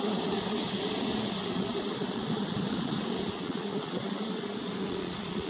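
Steady jet turbine whine and rumble from a parked Airbus A320neo airliner, with a few constant hum tones under a broad rushing noise.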